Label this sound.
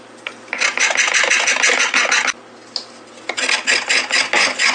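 wood scraper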